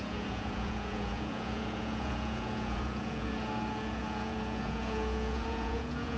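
Skid steer engine running steadily, heard from the operator's seat, as the machine drives carrying round hay bales; a steady whine sits over the low engine rumble.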